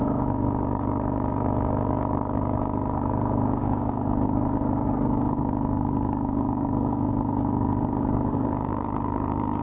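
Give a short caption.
Harley-Davidson Dyna Street Bob's V-twin through a Bassani Road Rage 2-into-1 exhaust, cruising steadily at freeway speed.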